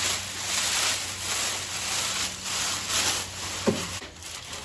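Plastic wrapping rustling and crinkling in uneven swells as it is pulled up off a machine, with a single knock about four seconds in.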